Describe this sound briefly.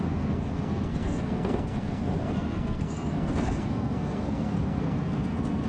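Interior sound of a 2002 Blue Bird CS transit bus under way: its Cummins ISC inline-six diesel drones low under steady road rumble.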